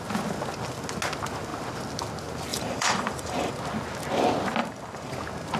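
Wood fire crackling in a stone fireplace, with a few sharp pops; the loudest comes about halfway through. A soft, low sound about three-quarters of the way through, likely the horse breathing or chewing hay.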